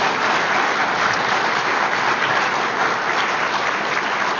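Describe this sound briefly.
Audience applauding.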